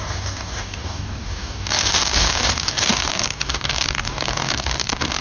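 Plastic packaging crinkling and crackling as a hand grabs and handles a bagged pack of crêpes. It starts about one and a half seconds in with many sharp crackles, over a low steady hum.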